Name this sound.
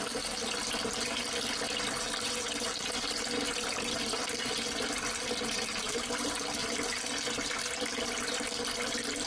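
water pouring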